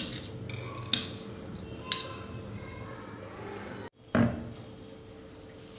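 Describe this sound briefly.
A knife cutting green chillies into small pieces on a metal plate.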